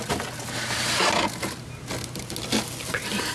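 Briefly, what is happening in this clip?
Scratchy rustling of a tinsel Easter-egg wall decoration being handled in its cardboard display box.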